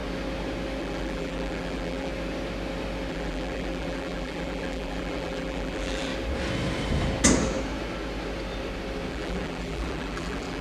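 Hyundai-Wia L400LMC CNC turning center humming steadily, with a faint steady whine. About five and a half seconds in, a whir builds as the tool turret moves and ends in one sharp clunk.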